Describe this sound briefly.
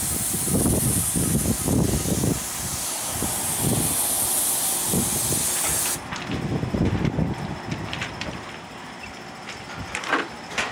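Airless paint sprayer gun spraying paint onto siding.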